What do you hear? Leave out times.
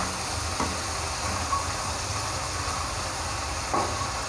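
Snow peas and mushrooms sizzling in a wok as a metal spatula stirs them, with three sharp clinks of the spatula against the pan.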